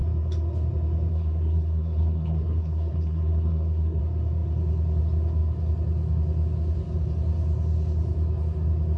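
Steady low rumble of a fishing boat's engine running, even throughout.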